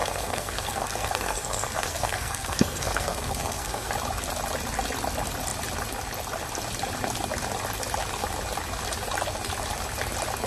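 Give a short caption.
Running water: a steady, even rush of noise, with two faint clicks along the way.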